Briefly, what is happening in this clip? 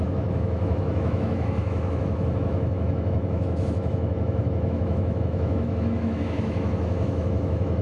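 Steady engine and road rumble of a moving vehicle heard from on board, with a constant hum running through it.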